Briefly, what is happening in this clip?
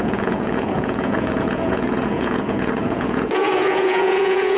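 Turismo Carretera race car engines running at high revs.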